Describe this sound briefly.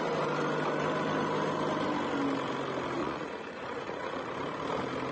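JCB 3DX backhoe loader's diesel engine running under working load, its speed stepping up and down as the front loader bucket is worked and the machine moves.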